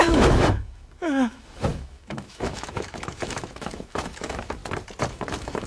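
A thud and a man's pained cries and groans as he is knocked to the floor in a fight. From about two seconds in, the many quiet footsteps of a group of men walking.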